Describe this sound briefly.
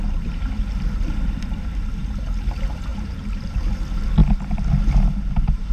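Pool water heard through a submerged camera's housing: a steady, muffled low rumble.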